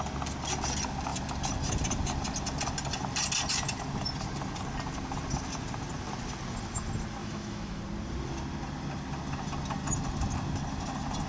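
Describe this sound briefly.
Small crawler dozer working, its engine running steadily under a fast, continuous clatter of steel tracks and stone.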